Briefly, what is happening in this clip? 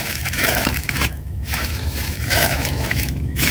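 Crinkling and rustling of a plastic bag as it is handled and wrapped in shallow water, in irregular crackly bursts.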